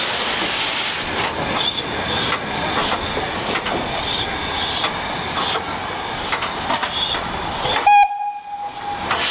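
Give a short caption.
Small steam tank engine hissing steam.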